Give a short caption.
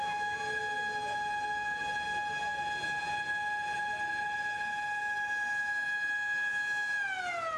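Siren holding one steady high tone.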